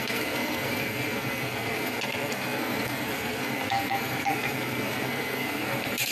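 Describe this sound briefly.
A spoon stirring saluyot leaves in a speckled enamelware pot of broth, with a few light clinks of the spoon against the pot, scattered through, over a steady hum.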